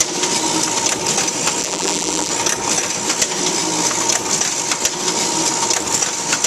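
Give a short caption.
A Duplo 1060 twin-tower collator and 4000 booklet maker running a test job. It makes a continuous mechanical clatter of rapid clicks over a steady hum and a high hiss.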